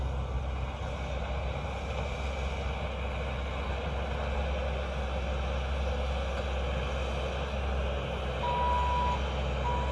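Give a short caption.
Bobcat T590 compact track loader's diesel engine running steadily at a distance as the machine works and turns.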